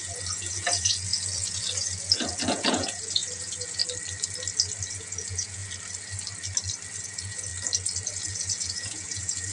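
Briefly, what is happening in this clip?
Shami kababs shallow-frying in hot oil in a pan: a steady sizzle full of tiny crackles.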